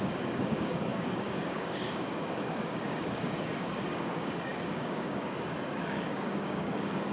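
Steady rushing outdoor noise with the faint, even drone of a remote-control plane's motor flying overhead. A thin steady whine and a low hum come through more clearly in the second half.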